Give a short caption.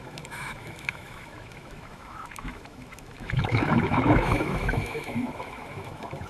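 A scuba diver's regulator breathing underwater.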